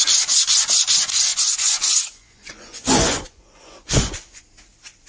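Wooden plane mouth piece rubbed back and forth by hand on an abrasive sheet, a rasping hiss in quick even strokes, flattening its face; it stops after about two seconds. Then come two dull knocks, the second one louder and sharper.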